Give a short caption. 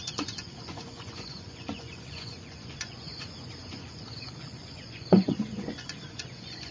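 Muscovy duck bathing at a steel water bowl.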